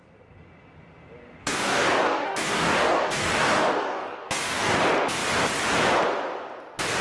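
Pistol fire in an indoor range: seven shots starting about one and a half seconds in, roughly one a second at uneven spacing. Each shot has a long echoing tail that runs into the next.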